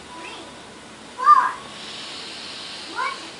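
Short high-pitched vocal calls: a loud one just before one and a half seconds in and a fainter one near the end.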